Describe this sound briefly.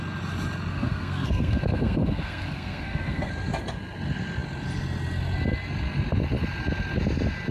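Diesel farm tractor engines running steadily while a front-loader tractor works, with a thin steady high whine over the engine hum.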